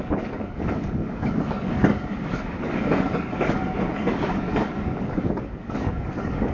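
Passenger coaches rolling past at low speed, their steel wheels clattering with irregular sharp clicks over rail joints and points, over a steady rumble.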